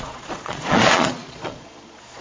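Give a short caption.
Handling noise from a spiral-bound photo album with plastic-sleeved pages: a scatter of clicks and crinkles.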